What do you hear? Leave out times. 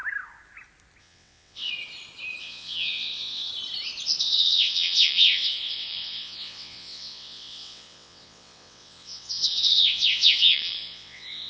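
A songbird singing.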